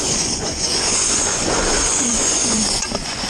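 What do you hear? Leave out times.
Skis scraping and carving on packed snow.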